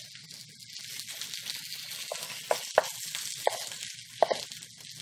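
Chef's knife cutting a tomato on a wooden cutting board: about seven light, irregular knocks of the blade on the board from about two seconds in, over a faint steady hiss.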